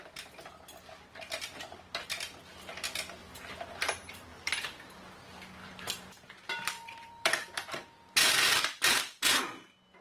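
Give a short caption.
Socket ratchet clicking and steel tools clinking while the bolts of a pillow-block bearing cap are loosened.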